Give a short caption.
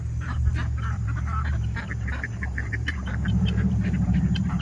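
A flock of domestic ducks quacking.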